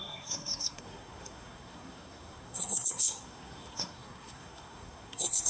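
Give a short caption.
Small songbirds calling.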